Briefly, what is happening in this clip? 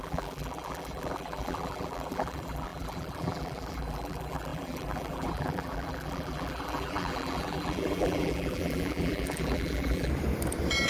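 Wind rushing over the microphone with road and engine noise from moving traffic, filmed from a moving vehicle.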